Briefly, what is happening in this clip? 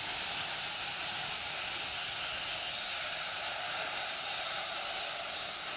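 Shay geared steam locomotive's whistle blowing a long blast.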